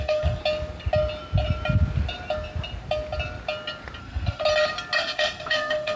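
A metal bell on a cow's neck clanking irregularly as she shifts, about two or three clinks a second.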